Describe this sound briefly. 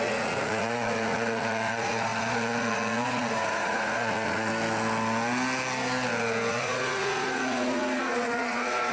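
Gasoline two-stroke engine of a large RC aerobatic airplane running steadily at high throttle while the plane hangs on its propeller, the pitch wavering slightly.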